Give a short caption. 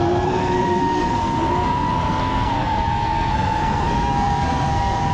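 FPV racing drone's motors and propellers whining steadily at a high pitch, drifting slowly up and down with throttle.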